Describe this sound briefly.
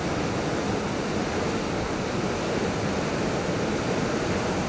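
Ocean surf washing steadily, an even rush with no breaks.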